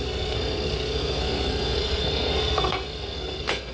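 Small lathe running, with a nickel silver rod ferrule spinning in the chuck and 400-grit sandpaper on a block rubbing against it to sand off marking dye. The sanding stops about three seconds in, and a sharp click follows shortly after.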